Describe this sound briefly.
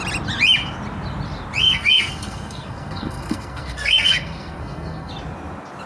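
Cockatiels chirping.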